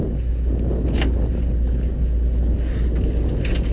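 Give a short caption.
Fishing boat's engine running with a steady low hum.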